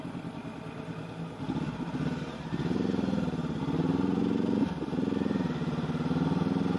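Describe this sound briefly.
Honda CB500X's parallel-twin engine heard from the rider's seat: easing off and running low and steady while stopped.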